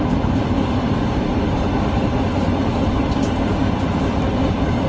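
ET2 electric multiple unit running at speed, heard from inside the passenger car: a steady rumble of the wheels and running gear on the rails, with a few faint clicks.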